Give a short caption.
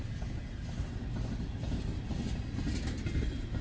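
Freight train cars rolling past, a steady low rumble of steel wheels on rail with repeated clicks as the wheels cross rail joints.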